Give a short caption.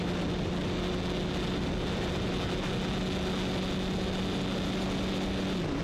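Kawasaki Ninja 1000 motorcycle's inline-four engine accelerating through the gears.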